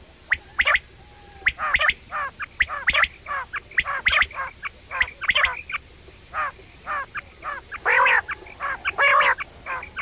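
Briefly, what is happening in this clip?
Quail giving its repeated 'wong wong' call.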